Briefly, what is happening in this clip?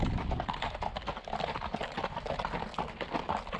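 Horse hooves clopping at a walk, a continuous run of hoofbeats and knocks.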